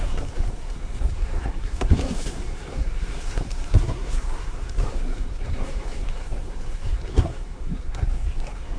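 Wind buffeting the camera microphone on an open boat deck, with a constant heavy low rumble, water slapping against the hull, and a few sharp thumps spaced through it.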